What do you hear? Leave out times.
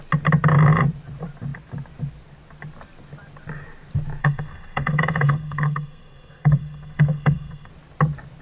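Small engine of a winged inflatable flying boat idling, with several louder spells.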